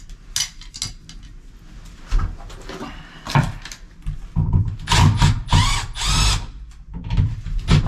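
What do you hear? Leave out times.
Cordless drill/driver running in short bursts as it backs out the screws of a wall receptacle, mixed with clicks and clatter of handling.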